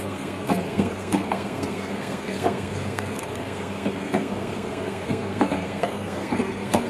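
Steel spoon stirring sugar into thick sago-and-milk kheer in a steel pot, giving a handful of light, irregular clinks and scrapes against the pot, over a faint steady hum.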